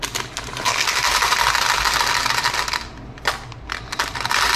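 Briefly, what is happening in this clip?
Tic Tac mints rattling in their small plastic box as it is shaken, in two bursts.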